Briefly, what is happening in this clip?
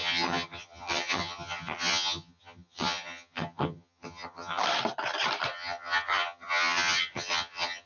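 Cardboard trading-card blaster box being torn open and its packs ripped and unwrapped, with cards handled: crinkling and tearing in bursts.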